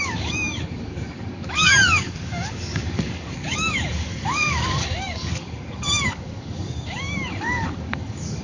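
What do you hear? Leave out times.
Newborn kittens mewing: many short, high-pitched mews, each rising and falling in pitch, repeating throughout and at times overlapping from several kittens at once.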